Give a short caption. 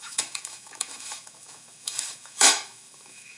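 Light, scattered clicks and rustles of handling.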